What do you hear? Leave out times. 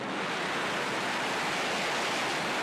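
Personal watercraft engine running as the jet ski speeds across the water.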